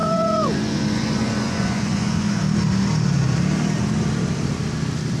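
Engines of several side-by-side UTVs running as they drive past through a mud hole, swelling slightly about halfway through. A short held tone sounds at the very start.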